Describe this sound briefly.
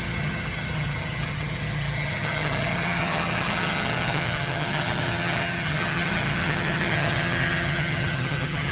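Suzuki V-Strom 650's V-twin engine running under way on a gravel road, its revs rising and dropping several times as the rider accelerates and shifts gear, with steady wind and tyre hiss.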